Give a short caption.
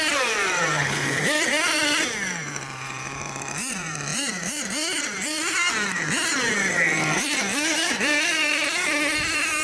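Thunder Tiger MGT 8.0 nitro RC monster truck's small glow-fuel engine revving hard.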